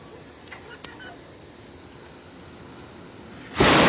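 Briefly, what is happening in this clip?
Hot air balloon's propane burner firing.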